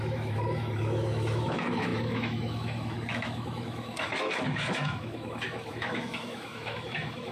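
JCB 3DX backhoe loader's diesel engine running with a steady low drone. A knock comes about two seconds in, and a quick cluster of clattering knocks between four and five seconds in.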